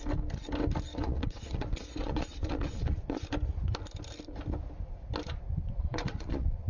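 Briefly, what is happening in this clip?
Socket ratchet clicking in bursts as the bolts on the hose-fitting flanges are tightened.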